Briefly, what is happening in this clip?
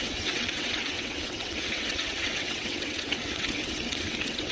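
Bicycle rolling along a crushed-stone rail trail: a steady crunch and rattle from the tyres and frame, with a constant patter of small clicks.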